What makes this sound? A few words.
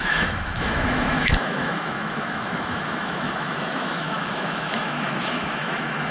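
ambient noise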